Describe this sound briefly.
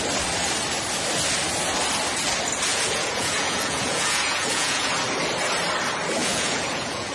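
Train of flat wagons loaded with rails rolling past a station platform, one rail sticking out of the load beyond the loading gauge: a steady noisy rush.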